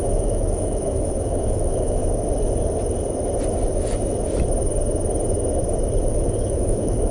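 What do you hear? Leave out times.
Night insects, crickets, chirring as a steady high-pitched trill over a low background hiss.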